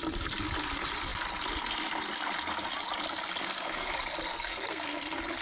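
Water pouring steadily from a tilted cooking pot into a plastic bucket as a pot of green wild figs is drained.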